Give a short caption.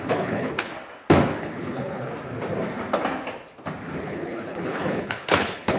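Skateboard wheels rolling across a mini ramp, with sharp clacks of the board and trucks striking the metal coping.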